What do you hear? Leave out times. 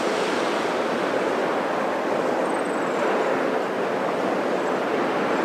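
Ocean surf washing against the rocks below a sea cliff: a steady, even rush of wave noise.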